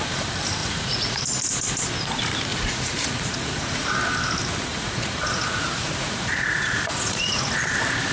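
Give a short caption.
Woodland songbirds chirping, with short high calls coming and going throughout.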